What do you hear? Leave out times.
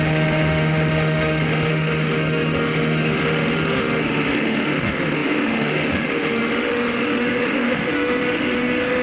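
Ski race boat engine running flat out at high speed while towing a skier, a steady loud drone over the constant hiss of spray and rushing air.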